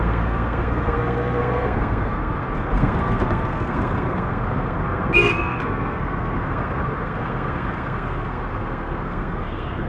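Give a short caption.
Steady engine and road noise from inside a moving vehicle in traffic.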